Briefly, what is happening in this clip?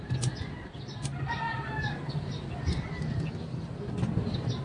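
Sharp snaps and rustling of leafy vine stems being picked by hand, with faint bird chirps several times in between.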